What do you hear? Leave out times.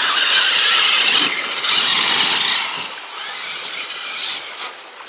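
Traxxas Summit RC truck with a Castle Mamba Monster 2 brushless system driving hard: a high whine from the electric motor and gears that rises and falls with the throttle, loudest in two long runs with a quieter stretch between. Short clicks and rattles come from the tyres on gravel and stones.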